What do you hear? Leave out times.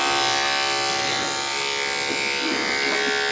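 Electric dog-grooming clipper fitted with a 7 blade, running steadily as it is worked through a dog's matted coat.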